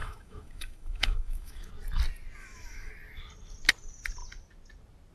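Baitcasting rod and reel being worked during a lure retrieve: a handful of sharp clicks and knocks, the loudest about four seconds in, over a faint rustle.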